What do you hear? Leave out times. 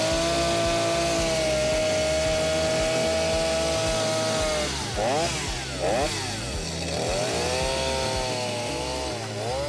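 Stihl MS 250 chainsaw's two-stroke engine revving with no cut.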